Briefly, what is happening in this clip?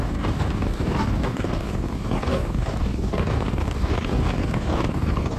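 A vehicle on the move: a steady low engine and road rumble under heavy wind buffeting on the microphone.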